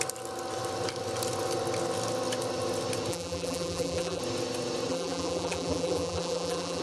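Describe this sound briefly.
BLIK BB-230 industrial shredder's rotating cutters chewing through playing cards with dense crackling and clicking.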